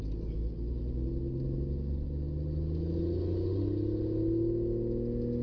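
Jeep engine and road noise heard inside the cabin while driving, the engine note climbing slowly as it speeds up, then breaking off suddenly near the end.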